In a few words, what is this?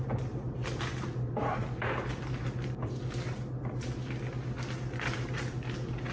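plastic bag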